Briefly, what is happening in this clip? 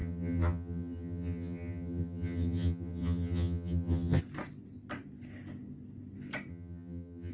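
Home-made slime being kneaded and squished by hand, making scattered soft sticky clicks and pops.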